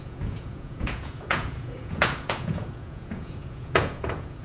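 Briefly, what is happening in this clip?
Several sharp knocks at uneven spacing over a steady low hum, two of them clearly louder than the rest.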